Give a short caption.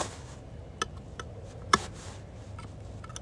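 Light metal clicks and scraping of a hand tool picking packed wood chips out of an Echo 7310 chainsaw's clutch and sprocket area.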